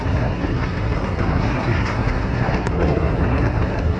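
Steady rumbling, rushing noise on the deck of a pole-and-line tuna fishing boat under way: the ship's engine together with the hiss of water spraying over the side.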